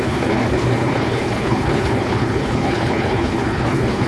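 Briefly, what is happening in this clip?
A small motor running with a steady low hum, with a few faint steady tones above it.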